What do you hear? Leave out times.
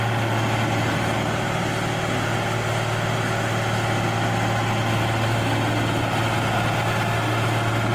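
Heavy diesel engine of a Dynapac single-drum road roller running steadily with a deep hum.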